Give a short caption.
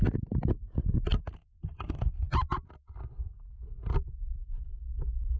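Camera handling.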